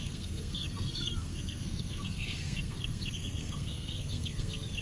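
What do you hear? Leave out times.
A flock of baby chicks peeping.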